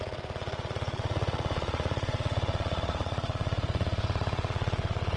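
Engine-driven irrigation water pump running steadily with a fast, even beat as it lifts water from a well, growing a little louder toward the end.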